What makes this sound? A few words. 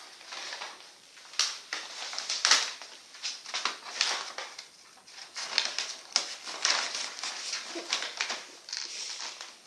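paper bag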